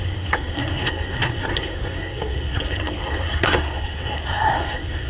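Small clicks and ticks of a hand crimping tool and metal spade connectors being handled and worked, with one sharp loud click about three and a half seconds in, over a steady low hum.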